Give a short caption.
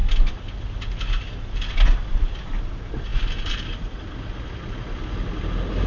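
A sailboat's auxiliary engine running at low speed while docking, a steady low rumble.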